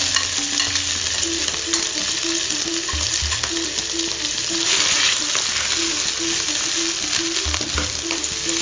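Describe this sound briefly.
Chopped shallots sizzling steadily in hot oil in a non-stick wok, stirred with a wooden spatula. The spatula scrapes and taps against the pan.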